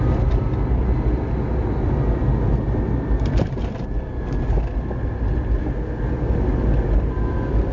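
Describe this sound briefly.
Road and tyre rumble inside the cabin of a Mazda RX-8 converted to a Nissan Leaf electric motor.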